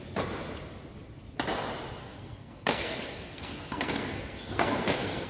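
Badminton rackets striking a shuttlecock in a doubles rally: sharp cracks roughly every second, coming quicker near the end, each trailing a long echo in the large hall.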